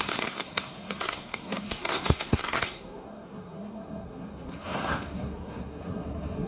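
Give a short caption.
MIG welder arc crackling and popping as it lays a bead on the thick steel of a grille frame.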